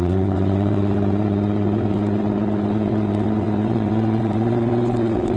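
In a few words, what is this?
car engine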